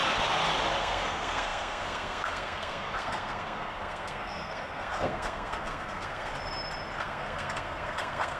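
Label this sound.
vehicle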